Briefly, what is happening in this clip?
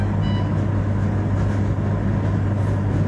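Motorcycle engine running steadily at low speed.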